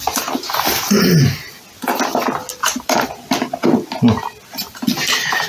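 Hard plastic clicks and knocks as a vacuum cleaner's plastic housing part is pressed and seated over its new motor in the chassis. A brief, falling, voice-like sound comes about half a second in.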